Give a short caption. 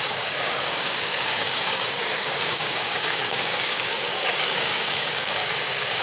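Steady rain falling on forest foliage.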